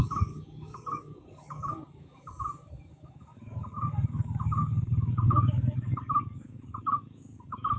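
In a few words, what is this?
bird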